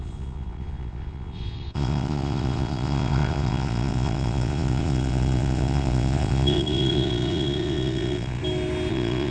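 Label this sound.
lorry engine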